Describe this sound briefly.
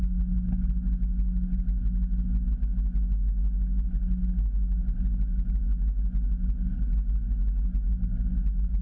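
A sailing yacht's inboard engine runs steadily while the boat motors along, heard as a constant low hum.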